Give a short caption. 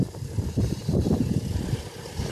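Cars passing along a wet road, their tyres hissing on the water.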